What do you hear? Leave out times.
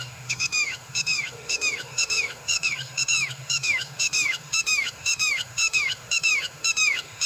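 A flock of birds calling as they fly over.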